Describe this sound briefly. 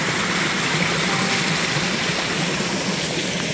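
Small woodland stream running over rocks, a steady rushing and trickling.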